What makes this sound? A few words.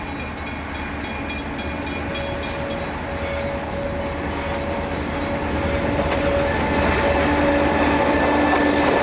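diesel locomotive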